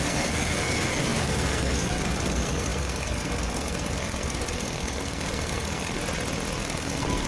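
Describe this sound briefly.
Vehicle engine sound revving up and down in several swells, its pitch rising and falling, over a faint steady whine.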